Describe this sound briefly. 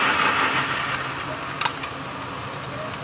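Knife cutting through pink foam and the foam being handled: scattered small clicks and taps.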